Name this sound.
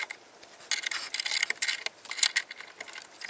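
pliers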